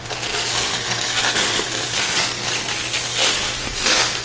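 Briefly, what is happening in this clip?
Plastic wrapping on a roll of deco mesh crinkling steadily as hands grip and peel it, with a few louder rustles and short pauses.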